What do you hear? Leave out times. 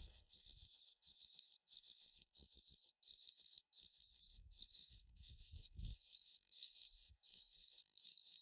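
Nestling birds begging at the nest, among them a parasitic cuckoo chick.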